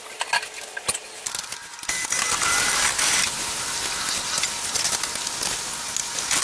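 A few clicks as the opener's power cord is plugged in, then from about two seconds in a Genie Smart 1 HPc belt-drive garage door opener runs steadily, moving the door along its track on a test run.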